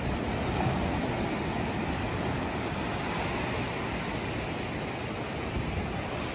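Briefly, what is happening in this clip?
Ocean surf washing steadily on the shore, with wind noise on the microphone.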